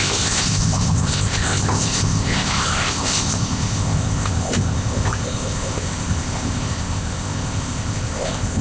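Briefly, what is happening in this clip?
Water from a garden hose spraying and splashing onto a boxer dog and into a plastic kiddie pool: a steady hiss with a few short clicks, over a low rumble.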